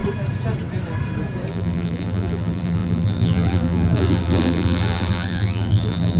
Tram, Bruxelles, Belgique - Tram 92 between Poelaert and Faider
Modern Tram.
Tech Note : Olympus LS5 internal microphones.